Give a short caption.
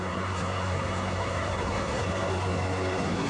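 DB Schenker class 6400 diesel-electric locomotive approaching on a lime freight train.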